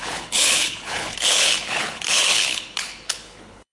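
Pull-cord manual food chopper whirring in repeated pulls, about one a second, its blades chopping tomato, onion and garlic in the plastic bowl. Two sharp clicks near the end, then the sound cuts off suddenly.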